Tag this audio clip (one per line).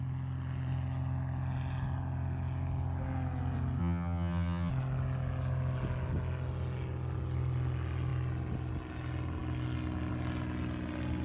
aviation
flight
air-plane
airplane
plane
flying